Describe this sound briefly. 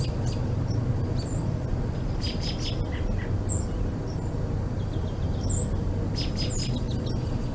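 Small birds chirping.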